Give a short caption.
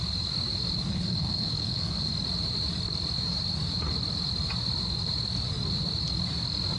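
Crickets trilling in a steady, unbroken high-pitched chorus over a low background rumble, with a few faint clicks.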